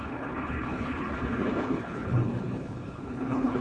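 Aircraft engine rumble with a steady whine from an exhibit's soundtrack, played over speakers in a large hall.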